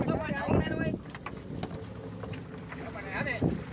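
Fishing boat's engine running steadily at low pitch, with men's voices calling out over it in the first second and again briefly near the end.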